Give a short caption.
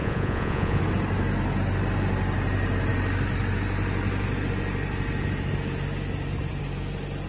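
Tractor diesel engine running steadily under load as it pulls a three-to-four-furrow mounted plough through grass.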